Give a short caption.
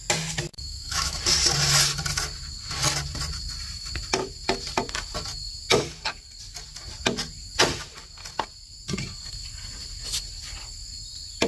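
Irregular hollow knocks and clacks of green bamboo poles bumping against each other and the ground as they are handled and laid down.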